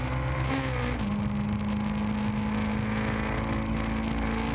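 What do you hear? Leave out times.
Race car engine running hard at high, steady revs.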